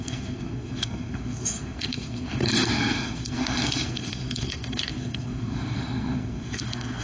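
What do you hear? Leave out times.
Die-cast metal toy cars handled in the fingers: scattered faint clicks and taps as the cars knock together and against the hand, over a low steady hum.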